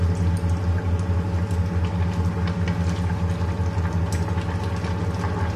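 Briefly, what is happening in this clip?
A steady low electrical hum with a fast flutter, with faint scattered taps and scrapes of a spatula stirring vegetables in a simmering coconut-milk stew in a wok.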